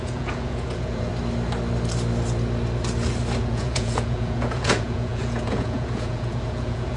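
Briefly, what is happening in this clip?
Paper being handled at a desk, with scattered rustles and small sharp clicks.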